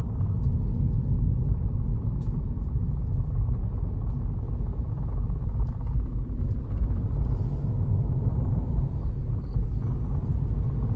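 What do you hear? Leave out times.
Car driving along, heard from inside the car: a steady low rumble of engine and road noise.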